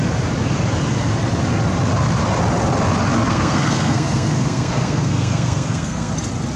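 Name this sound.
traffic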